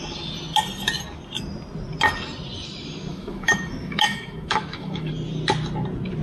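Metal spoon clinking against a ceramic bowl while noodles are scooped: about six sharp, separate clinks over several seconds.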